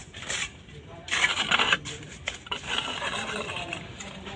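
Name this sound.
tile tapping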